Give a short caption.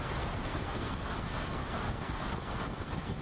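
Steady rush of wind over a microphone mounted on the outside of a car at freeway speed, mixed with tyre and road noise.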